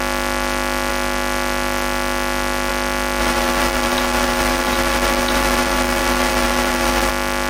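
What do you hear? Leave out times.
Steady electrical mains hum with many overtones, running evenly throughout, with a few faint isolated clicks.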